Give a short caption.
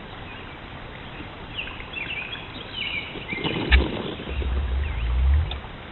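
Wild turkeys calling, heard through a trail camera's microphone: many short, high calls come one after another throughout. Several deep, low rumbles rise and fall beneath them.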